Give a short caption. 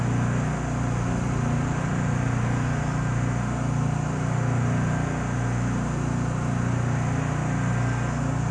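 Steady, unchanging machine hum from an SST 2200 Turbo vacuum furnace holding its chamber under high vacuum while it cools, its vacuum pumping running continuously.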